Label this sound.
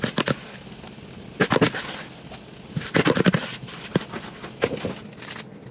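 paper muffin case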